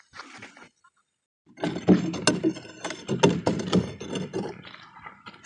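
A wooden stick knocking and scraping inside a square metal tin as a grey mix is stirred, a quick, irregular run of knocks starting about two seconds in.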